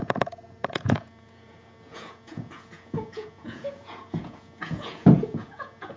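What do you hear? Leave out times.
Scattered sharp knocks and clicks among breathy mouth sounds and short voice fragments.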